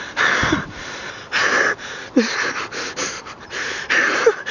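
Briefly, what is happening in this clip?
A man panting and gasping hard while running.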